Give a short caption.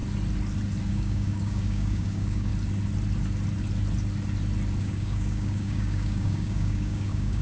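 Aquarium pump humming steadily, with water trickling and pouring faintly over it.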